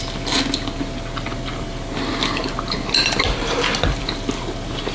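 Chopsticks clicking and scraping against noodle bowls as noodles are picked up, with a cluster of sharper clicks about three seconds in.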